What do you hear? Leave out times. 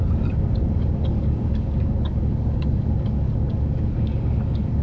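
Close-mic chewing of food: soft, irregular mouth clicks and smacks, over a steady low hum inside a car.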